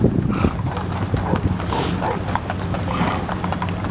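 Several horses walking on a paved road, their hooves clip-clopping in an irregular, overlapping patter.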